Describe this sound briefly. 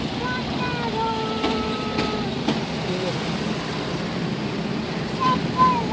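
Steady engine and road noise from a vehicle moving through city traffic, with faint voices at times.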